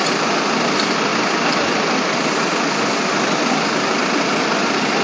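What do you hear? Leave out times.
Fire engine's engine running steadily to drive its water pump, which feeds a hose line: an even, unbroken engine and pump noise.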